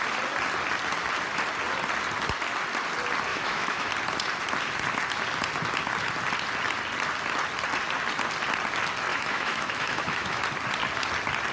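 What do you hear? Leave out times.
Audience applauding: many hands clapping in a steady, dense ovation.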